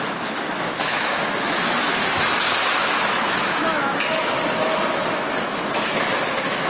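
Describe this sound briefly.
Echoing din of an ice hockey game in a rink: spectators' voices mixed with skating and play noise, cut by repeated sharp knocks of the puck and sticks against the boards.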